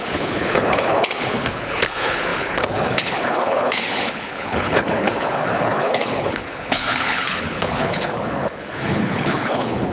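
Skateboard wheels rolling over a concrete floor with a steady rumble, broken by several sharp clacks of the board striking the ground, the first about half a second in as the skater comes off a rail.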